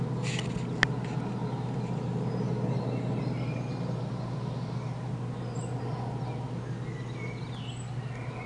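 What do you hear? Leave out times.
Westland Sea King twin-turboshaft helicopter flying past at a distance: a steady low drone that swells a little.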